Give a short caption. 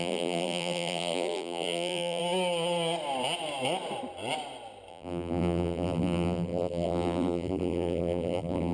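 Enduro dirt bike engine heard from on the bike, its revs rising and falling over and over as the throttle is worked riding a forest trail.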